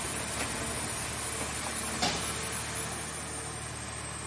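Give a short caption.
Mobile scrap car-shell baler running: its engine and hydraulic system give a steady drone, with a high whine that dips in pitch and comes back up several times.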